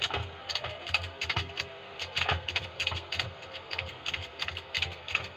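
Hydraulic bottle jack being pumped by hand: the pump handle and plunger clicking and clanking in a steady rhythm, about two strokes a second, as the jack's ram builds pressure in the press.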